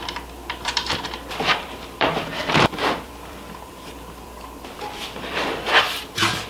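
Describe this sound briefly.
Parts of a Hoop Master hooping station being handled: the white base board and arms slide and scrape against each other and the cutting mat, with irregular rubbing and scattered knocks and clicks as they are set down.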